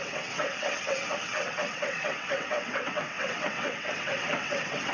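Two small steam tank engines chuffing under power as they haul a train of carriages past, a quick even beat of about four exhaust puffs a second over steady hiss and the running of the coaches on the rails.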